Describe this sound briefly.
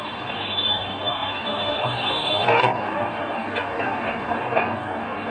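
L&T-Komatsu tracked hydraulic excavator working: its diesel engine running steadily under load while the bucket digs and loads soil.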